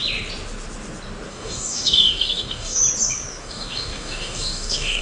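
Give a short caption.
Songbirds singing: a continuous run of quick, high chirps, many falling in pitch.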